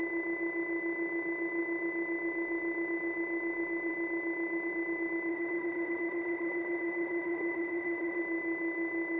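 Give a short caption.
A steady machine hum.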